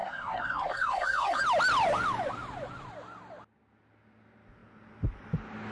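Emergency vehicle siren in a fast yelp, about three sweeps a second, passing by: it swells, then drops in pitch and fades, and cuts off abruptly a little past halfway. A rising whoosh follows, with two deep thuds near the end.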